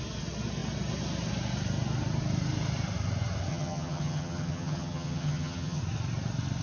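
A motor vehicle's engine running steadily, growing louder about half a second in and then holding.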